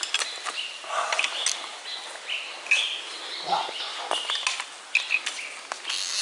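Scattered sharp clicks and light knocks from the fishing-reel slingshot rifle being handled, with one louder click about two and a half seconds in, over birds chirping.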